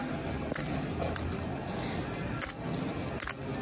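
Poker chips clicking against each other, a few sharp separate clicks over the steady murmur of a busy cardroom.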